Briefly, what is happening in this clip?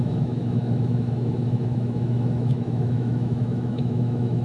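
Turboprop airliner's engine and propeller droning steadily, heard inside the cabin beside the wing.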